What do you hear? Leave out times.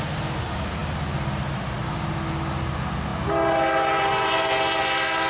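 Norfolk Southern SD60 diesel locomotive's air horn sounding three long blasts as the train approaches, over the low rumble of the train.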